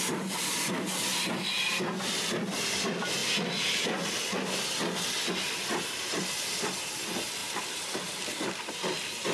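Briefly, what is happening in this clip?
A steam locomotive working hard as it pulls a passenger train away.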